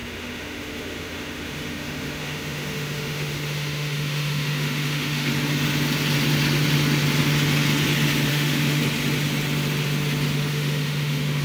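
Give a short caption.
Cereal grinder mill running steadily.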